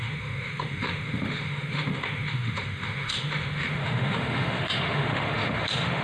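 Chewing a mouthful of pizza, with soft scattered clicks and crunches. In the second half come a few sharper clicks, about one a second.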